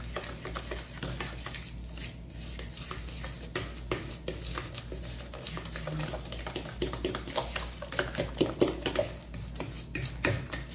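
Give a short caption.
Hand whisk stirring flour into thick cake batter in a plastic bowl: repeated scraping and light clicking of the utensil against the bowl.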